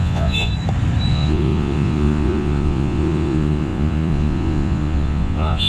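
Road traffic on a busy highway running close by: a steady low rumble of passing vehicles, with one vehicle's engine drone coming in about a second in and fading near the end.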